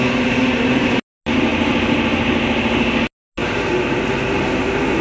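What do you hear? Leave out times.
Steady machine hum.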